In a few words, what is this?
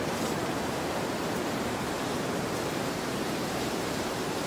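wind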